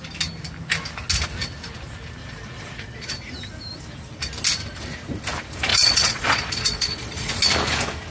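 Scattered light clicks, taps and short scrapes of a window glass pane being handled on a metal work stand, the loudest knocks about 6 and 7.3 seconds in.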